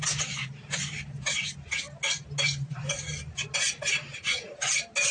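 Steel spoon scraping and knocking against a stainless-steel bowl as a thick mixture is scooped out: a quick run of clinks, about three a second.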